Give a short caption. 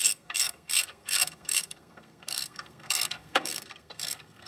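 Hand socket ratchet clicking as frame-brace bolts are run down snug before torquing.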